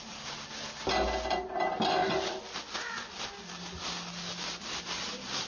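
Hand rubbing and scrubbing on a stainless steel gas stove, with two louder scraping strokes about one and two seconds in, then quieter steady rubbing.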